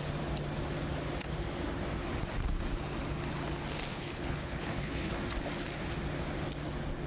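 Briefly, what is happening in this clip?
Steady rushing of wind on the microphone, with a low steady hum underneath and a few faint sharp clicks.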